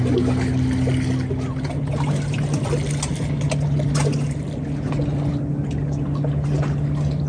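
Small lake waves lapping and trickling against a rocky shore, with many little clicks and splashes, over a steady low hum.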